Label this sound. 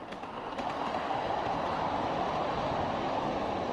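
miniature train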